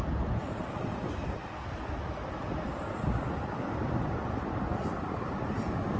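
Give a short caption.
Wind on the microphone of a camera riding along on a moving bicycle: a steady rushing noise with low, uneven buffeting.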